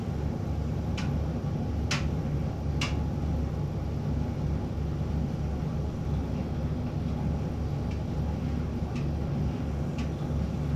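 Bosch heat-pump tumble dryer running with a duvet tumbling in the drum: a steady low hum and rumble, with scattered light clicks.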